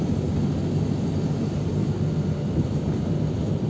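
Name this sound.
bus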